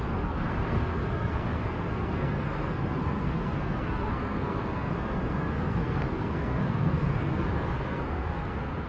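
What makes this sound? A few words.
jet airliner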